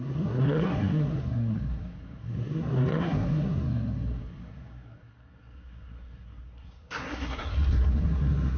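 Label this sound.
diesel exhaust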